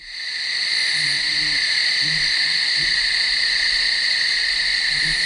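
Night nature ambience: a steady, high-pitched insect chorus with a few short low animal calls scattered through it, fading in at the start.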